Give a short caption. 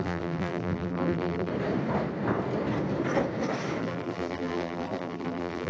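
Passenger train running along the line: steel wheels rumbling steadily on the rails with an irregular clickety-clack of wheels over the track. Heard from the open doorway of the moving train.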